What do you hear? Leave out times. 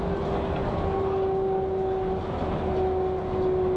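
Inside a Venice Translohr rubber-tyred tram running at speed.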